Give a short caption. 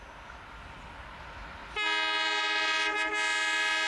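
Red Hen diesel railcar approaching and passing close by.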